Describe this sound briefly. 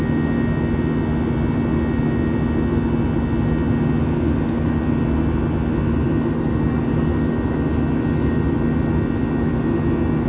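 Steady engine and airflow roar inside the cabin of a Boeing 737-800 with its CFM56-7B turbofans, with a low steady hum and a faint high whine, unchanging throughout.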